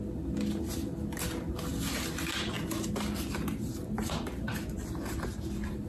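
Tarot cards being picked up and handled on a cloth-covered table: faint rustling with a few light card snaps, the sharpest a little before the middle and another a couple of seconds later, over a low steady room hum.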